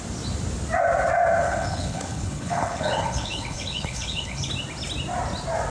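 Dogs whining in several drawn-out, high calls, the loudest about half a second in, with small birds chirping rapidly in between.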